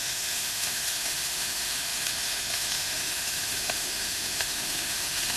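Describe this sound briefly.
Tomato masala for kadai paneer sizzling in a pot on a canister gas camping stove, a steady frying hiss.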